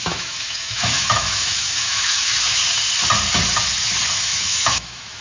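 Minced meat sizzling in hot oil in a frying pan while a spatula stirs and breaks it up, with a few sharp clicks of the spatula against the pan. The sizzle swells about a second in and cuts off abruptly near the end.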